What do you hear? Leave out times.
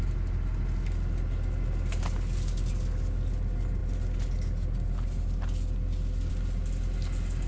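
New Holland RG140B motor grader's diesel engine running at a steady, unchanging speed: a continuous low drone.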